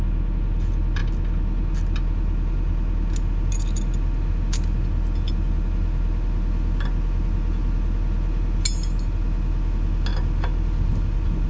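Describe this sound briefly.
An engine idling steadily, with scattered light metallic clinks of a wrench on hydraulic hose fittings.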